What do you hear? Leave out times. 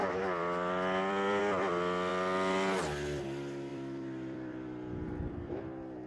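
Ducati 959 Panigale's Superquadro V-twin accelerating hard toward and past, revving up and shifting up through several gears, each shift a quick drop in pitch.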